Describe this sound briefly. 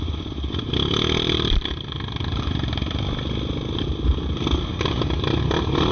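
Dirt bike engine running and revving over a rough muddy trail, heard close up.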